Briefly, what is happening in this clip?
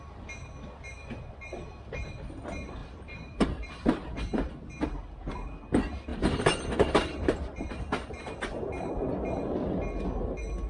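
Passenger train rolling on the rails.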